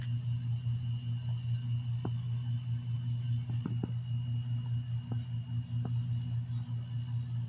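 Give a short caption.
Steady low hum of room machinery, with a faint steady high whine over it and a few faint clicks scattered through.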